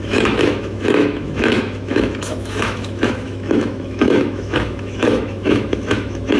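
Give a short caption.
Close-up crunching of crushed ice being bitten and chewed.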